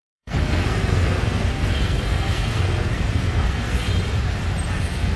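Steady, loud background noise with a heavy low rumble, cutting in abruptly about half a second in.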